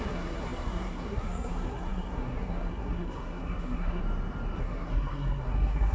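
Steady street noise with a low rumble. About two and a half seconds in, a distant siren sounds one slow wail that rises and then falls in pitch.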